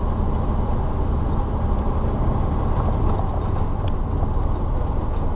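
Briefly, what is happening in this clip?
Ural logging truck's YaMZ-238 V8 diesel running steadily while the truck drives.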